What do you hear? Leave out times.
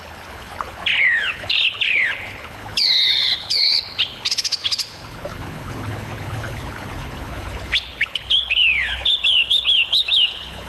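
A small songbird singing a rapid, varied string of sharp chirps, quick down-slurred whistles and fast repeated notes.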